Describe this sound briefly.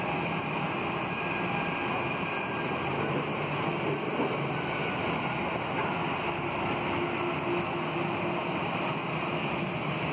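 Steady rushing noise of airliner jet engines at taxi power, a Boeing 787-8 among them, with no rise in thrust.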